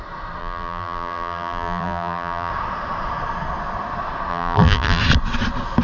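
Steady riding noise from an electric scooter ride, wind and running noise with a constant mid-pitched hum. About four and a half seconds in it gives way to a run of loud thumps and buffets on the microphone.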